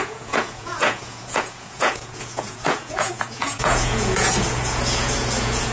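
Chef's knife chopping garlic on a bamboo cutting board: about ten faint, sharp knocks of the blade on the wood, coming faster just before they stop about three and a half seconds in. A low steady hum follows.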